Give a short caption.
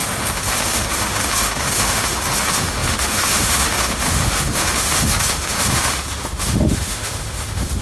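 Footsteps of worn leather boat shoes on pavement: a long run of irregular sharp taps over a steady low rumble.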